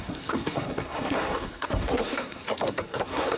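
Handling noise from someone moving forward through a small sailboat cabin: a sharp knock at the start, then clusters of light clicks, knocks and rustles as they brush past hanging clothes.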